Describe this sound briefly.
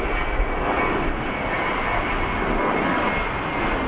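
Twin-engine Airbus A321 jet airliner climbing out after takeoff: a steady jet roar with a deep rumble, and a faint high whine that slides slowly down in pitch as the plane moves away.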